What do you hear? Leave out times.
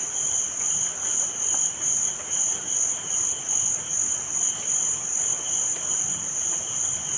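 Insects chirring without a break: a high, evenly pulsing trill.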